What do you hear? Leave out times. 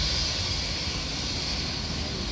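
Jet engines of a distant Airbus A320 running as it heads down the runway for takeoff, heard as a steady hiss over a low rumble.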